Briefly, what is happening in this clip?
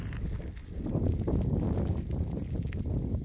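Low rumbling wind noise buffeting the microphone, swelling and easing in gusts, with a few faint clicks.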